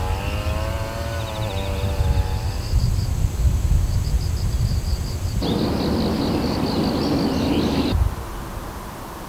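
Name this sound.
insects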